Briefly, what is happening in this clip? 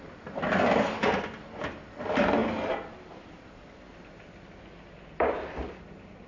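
Metal baking tray of cookies pulled out of an oven, scraping along the oven rack in two bursts with small clicks between them.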